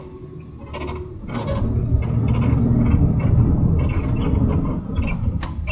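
Low rumble of a moving vehicle heard from inside, engine and tyres on a wet road, swelling about one and a half seconds in and staying loud, with a sharp click near the end.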